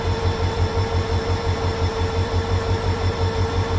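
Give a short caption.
A standing passenger train's diesel engine running at idle: a steady, fast, even pulsing throb with a constant whine on top, unchanging throughout.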